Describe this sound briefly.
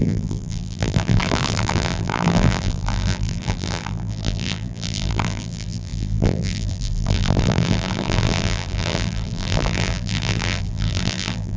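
Molded blocks of dried baking soda crushed and crumbled by hand: irregular dry, crackly crunches and powdery crumbling.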